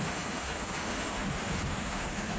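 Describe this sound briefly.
Steady rushing noise of wind and water over flooded ground, with wind buffeting the microphone.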